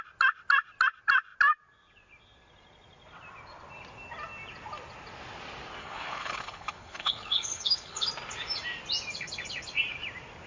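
A fast series of turkey yelps, about four a second, that stops abruptly about one and a half seconds in. After a short quiet, small birds chirp and sing faintly.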